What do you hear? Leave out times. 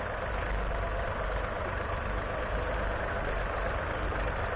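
Loud, steady running of a David Brown 770 Selectamatic's 2.4-litre three-cylinder diesel engine, heard close up, working under load as the tractor pulls a mounted plough through the soil.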